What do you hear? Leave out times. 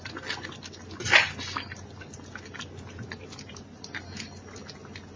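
Metal spoon scraping and clinking against a stainless steel pan while stirring a thick potato-and-pea curry: a dozen or so separate short, faint scrapes and knocks.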